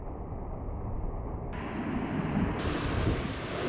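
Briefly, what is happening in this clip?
Rough sea waves breaking and surging against coastal rocks, with strong wind buffeting the microphone in a deep rumble.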